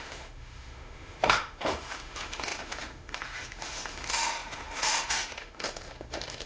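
Small plastic hardware bag crinkling as it is opened, with the small screws inside clinking and rattling as they are tipped out onto the sled panel, in scattered clicks that come thicker in the second half.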